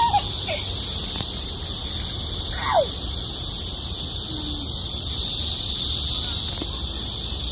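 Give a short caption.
Cicadas droning in chorus.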